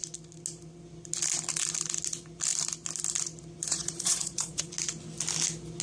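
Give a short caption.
Clear plastic wrapper crinkling and tearing in bursts as a small toy is unwrapped, after a single sharp click of a plastic surprise egg snapping open. A steady low hum runs underneath.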